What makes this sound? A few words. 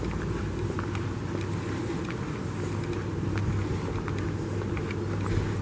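footsteps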